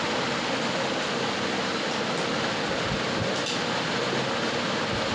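Steady whirring noise of a running fan, with a few faint clicks about three and a half seconds in.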